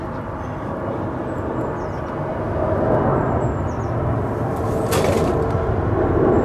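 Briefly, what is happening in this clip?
Airbus A330-300 airliner with GE CF6-80E1 turbofans passing low overhead on final approach with its gear down.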